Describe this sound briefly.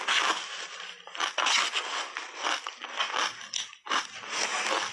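Crunching of matcha-powdered shaved ice chewed close to a lapel microphone.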